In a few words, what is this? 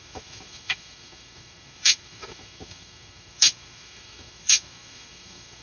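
cap handling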